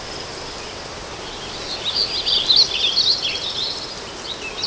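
Weaver birds chattering: quick, scratchy chirps in a burst through the middle and again near the end, over a steady faint outdoor hiss.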